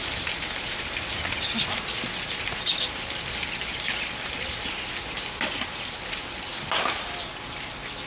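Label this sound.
softball bat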